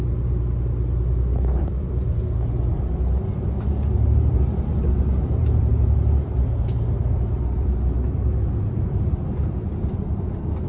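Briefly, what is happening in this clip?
Bus engine and road rumble heard from inside the passenger cabin while riding: a steady low drone.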